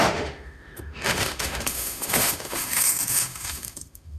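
A clear plastic bag crinkling and metal costume jewelry clinking as a hand rummages through a pile of it, with a sharp rustle just after the start and denser crackling and clicks in the middle that die away near the end.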